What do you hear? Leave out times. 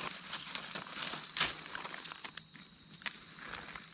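Steady high-pitched drone of forest insects.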